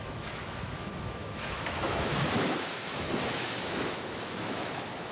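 A killer whale splashing in its pool: water churns and rushes against the pool wall, building about one and a half seconds in and loudest around the middle, with wind buffeting the microphone.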